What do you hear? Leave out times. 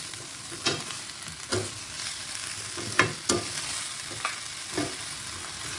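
Wooden spatula and metal spoon stirring and tossing cabbage and pork in a non-stick wok, scraping and clacking against the pan over a steady sizzle.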